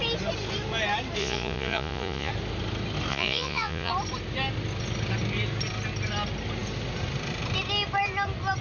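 Steady low rumble of a vehicle's engine and road noise heard from inside the cabin while it drives, with people talking over it.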